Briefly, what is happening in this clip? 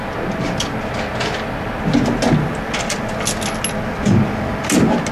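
Irregular metallic clicks and clunks, about a dozen spread out, from a PPSh-41 submachine gun being handled at the bench.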